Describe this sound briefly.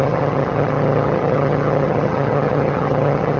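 BMW GS motorcycle engine running steadily at cruising speed, heard from the rider's position.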